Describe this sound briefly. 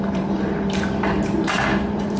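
Close-up eating sounds: a person chewing with wet mouth noises and irregular sharp smacks and clicks as food is taken by hand from a stainless-steel thali. A steady low hum runs underneath.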